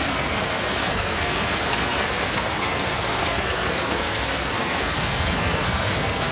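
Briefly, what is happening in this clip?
Steady hiss of heavy rain and rushing floodwater in a street during a tropical storm.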